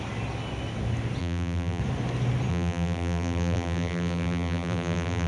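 Street ambience: a low steady hum of road traffic that grows slowly louder, with a few faint bird chirps.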